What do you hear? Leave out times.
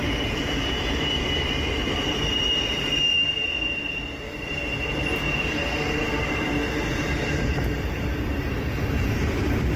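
Double-stack intermodal freight train passing: the diesel locomotive's multi-chime horn sounds in several blasts over the engine rumble.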